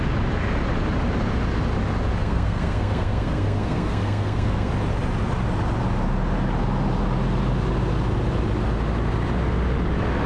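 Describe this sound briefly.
Steady low rumble of a car driving through city traffic, engine and tyre noise with surrounding vehicles.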